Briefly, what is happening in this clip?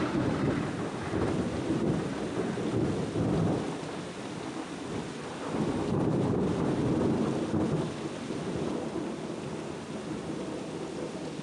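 Thunderstorm: steady rain with thunder.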